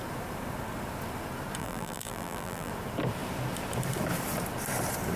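Low, steady hum of a car heard from inside its cabin. A few light, irregular knocks and clicks come in the second half, the loudest about three seconds in.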